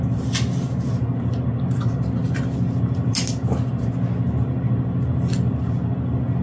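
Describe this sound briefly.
A few crisp snips and clicks from scissors and bandage material being handled while a dog's leg is wrapped.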